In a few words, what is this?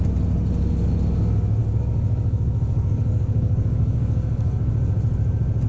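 locomotive engine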